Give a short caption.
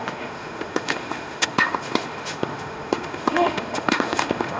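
Tennis balls being struck by racquets and bouncing on a hard court: sharp, irregular pops throughout.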